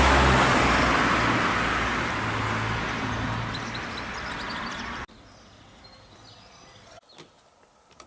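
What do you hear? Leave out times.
Outdoor street ambience in several cut-together pieces: a few short bird chirps over a low hum.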